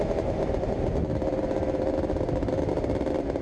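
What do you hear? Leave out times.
1989 Honda TRX250R's two-stroke single-cylinder engine running under way, its pitch climbing and dropping again and again as the throttle is opened and closed and the gears are worked.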